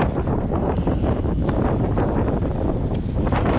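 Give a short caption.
Wind buffeting the microphone in a steady, heavy rumble, with faint crackle running through it.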